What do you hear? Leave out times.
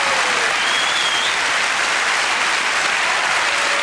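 A large audience applauding steadily, a dense, even clapping that holds at the same level throughout.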